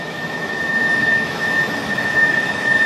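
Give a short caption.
Jet airliner engines.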